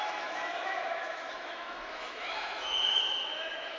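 Referee's whistle blown once, a steady high note lasting about a second, a little past halfway, to restart the wrestling bout. Voices shout in the arena hall throughout.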